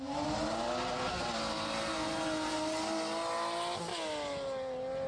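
BMW E36 drag car launching and accelerating hard away down the strip, its engine pitch climbing steadily. About three and a half seconds in, the pitch drops sharply at a gear change and then carries on lower.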